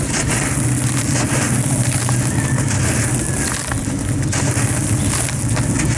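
Hands crumbling dry sand chunks, a gritty crunching with fine grit and powder trickling down, full of small crackles and clicks, over a steady low rumble.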